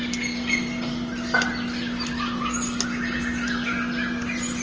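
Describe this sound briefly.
Tattoo machine running with a steady buzz, with chirping and squawking bird calls over it.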